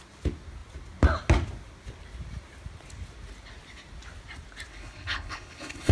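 Boys playing with a football on a lawn: two dull thuds about a second in, light breathing in between, and a short high cry near the end.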